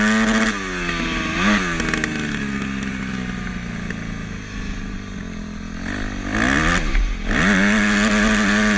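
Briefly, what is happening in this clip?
Small off-road vehicle's engine running under load while riding.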